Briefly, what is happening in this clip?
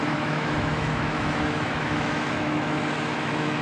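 A forage harvester chopping maize and a tractor with a silage trailer running alongside it: a steady, loud machine drone of engine hum under the hiss of the chopper. The engine tones shift slightly in pitch a few times.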